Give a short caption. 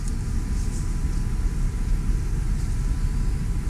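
Steady low rumbling noise with a faint, thin steady tone above it.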